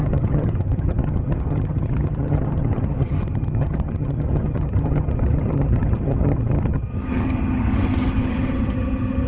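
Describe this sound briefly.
2011 Trane XL20i heat pump outdoor unit with dual reciprocating compressors running in heat mode, a steady compressor hum.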